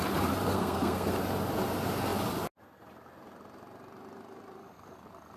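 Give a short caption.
Small engine of a three-wheeler running, with road noise, heard from inside the open cab.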